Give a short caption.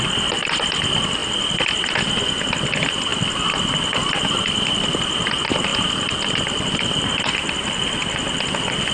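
Wood campfire crackling: logs burning with irregular sharp pops and snaps over a steady hiss.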